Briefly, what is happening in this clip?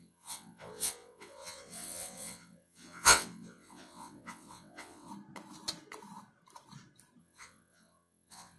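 Fingers rubbing butter around the inside of a stainless steel bowl: short, irregular rubbing and scraping strokes against the metal.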